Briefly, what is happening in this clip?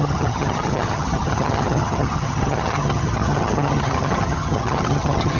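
Wind buffeting the microphone of a camera riding on a moving vehicle, with the rumble of the vehicle and the road beneath it.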